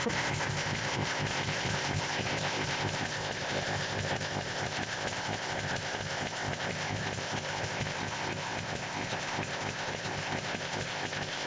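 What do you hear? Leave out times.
Eachine ET1 model single-cylinder hit-and-miss gas engine running steadily, a fast, even mechanical clatter, while belt-driving a 12 V DC motor as a generator.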